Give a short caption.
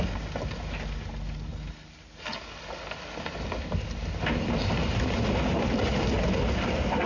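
Heavy earthmoving machinery working loose rock: a diesel engine running under load under a loud rumble of tumbling, clattering stone that swells and fades.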